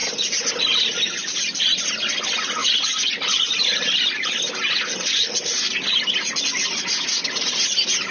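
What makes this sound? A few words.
budgerigar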